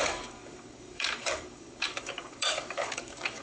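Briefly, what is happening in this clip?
Scattered light clicks and rubbing of a plastic cable connector and wires being unplugged and pulled loose inside a desktop PC case.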